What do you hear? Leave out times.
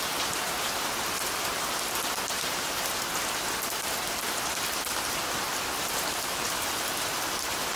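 Steady rain: an even hiss with scattered sharp ticks of individual drops.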